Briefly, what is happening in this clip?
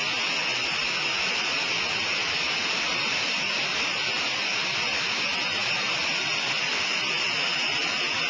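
Loud, steady in-flight cockpit noise of a Sonerai I single-seat homebuilt aircraft: engine, propeller and rushing air blended into a constant hiss that holds the same pitch throughout.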